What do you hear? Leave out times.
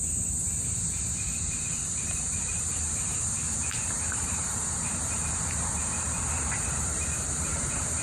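Evening insect chorus: a steady high-pitched drone with another insect chirping in a fast, even pulse at a lower pitch, over a low rumble.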